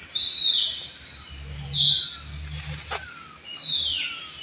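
Wild birds calling: three loud whistles that slide downward in pitch, spaced about a second and a half apart, over fainter, repeated short falling chirps from other birds.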